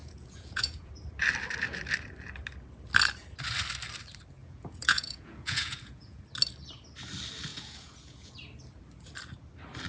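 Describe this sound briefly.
Dried herbs and flowers spooned into a glass teapot, with scattered clinks and rustles of the spoon against the glass.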